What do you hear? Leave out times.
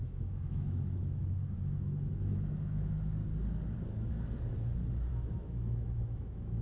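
Steady low rumble of wind and road noise from a moving Tazer Mini electric kick scooter.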